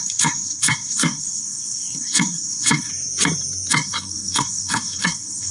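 Kitchen knife slicing banana-stem core into thin pieces on a wooden chopping board: a sharp chop every third to half second, about a dozen in all, with a brief pause about a second in. Insects keep up a steady high-pitched buzz underneath.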